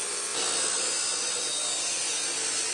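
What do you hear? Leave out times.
A 2300 W, 356 mm abrasive metal cut-off saw cutting through steel pipe, its pitch sagging and recovering as the blade bites.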